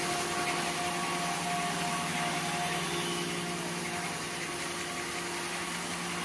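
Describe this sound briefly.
Automatic facial-tissue and hand-towel film packing machine running: a steady mechanical hum with several held tones, a few sharp clicks and a couple of short hisses.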